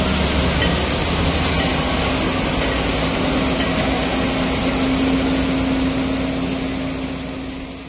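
Diesel engines of excavators and dump trucks running steadily at a construction site, a constant engine hum over a low rumble. The sound fades out near the end.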